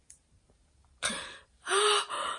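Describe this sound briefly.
A woman weeping without words in an acted breakdown: a breathy, sobbing exhale, a pause.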